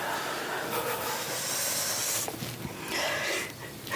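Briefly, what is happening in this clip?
A woman breathing hard and sniffling while she suffers the burn of super-hot chili, with a few short sharp sounds along the way.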